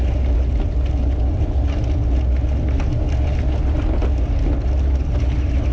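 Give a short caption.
Steady low rumble of wind buffeting a bike-mounted action camera's microphone, mixed with bicycle tyres rolling on a gravel trail.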